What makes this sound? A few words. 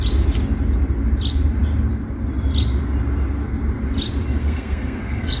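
bird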